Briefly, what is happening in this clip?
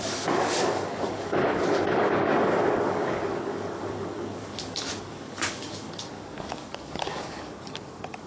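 Two cats scuffling over a comforter.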